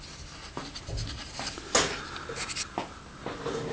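Small cardboard box being opened by hand: scratchy rustling of cardboard flaps and paper, with small clicks and a sharp knock about two seconds in.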